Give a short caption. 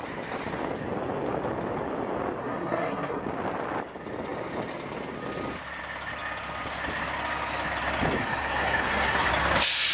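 Dump truck's Detroit Diesel Series 60 inline-six diesel running.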